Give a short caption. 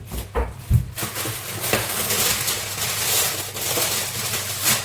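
Butter being rubbed by hand around the inside of a cake tin.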